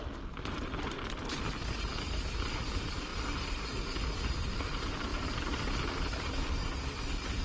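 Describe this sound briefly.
Wind rushing over an action camera's microphone and knobby mountain-bike tyres rolling over a dirt trail on a fast descent, with the occasional knock and rattle of the bike over bumps.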